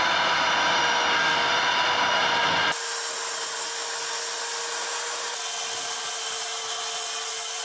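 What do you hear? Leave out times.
A circular saw running on a guide rail (track saw), cutting through a jarrah hardwood board.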